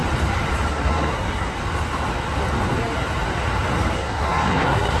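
Interior running sound of a Kintetsu 8A series electric train: a steady low rumble of wheels and running gear, swelling slightly a little before the end.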